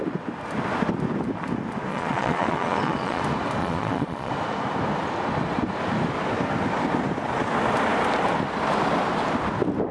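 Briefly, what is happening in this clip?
Tatra KT8D5.R.N2P articulated tram pulling away.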